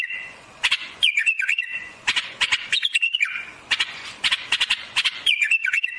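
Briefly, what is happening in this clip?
White-eared bulbul singing.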